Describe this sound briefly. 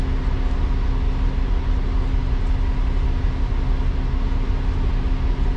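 A double-decker bus heard from its upper deck: a steady low engine and road rumble with a constant hum.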